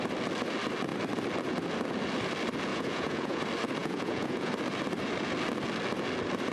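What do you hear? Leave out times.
Aerial fireworks display at full barrage: many shells bursting one over another, a dense, unbroken mix of bangs and crackling with no pause.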